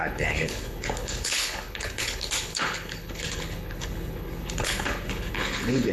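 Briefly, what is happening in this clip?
Brittle, sun-aged plastic card packaging being forced and torn open by hand: a run of sharp crackles and snaps.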